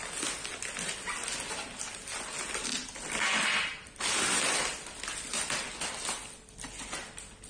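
Black plastic courier bag rustling and crinkling as a boxed parcel is pulled out of it, with two louder crinkles about three and a half and four and a half seconds in.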